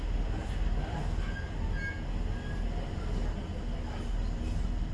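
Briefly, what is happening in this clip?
Inside a KiHa 110 series diesel railcar under way: a steady low rumble from the engine and running gear, with a few faint, short high-pitched squeals from the wheels.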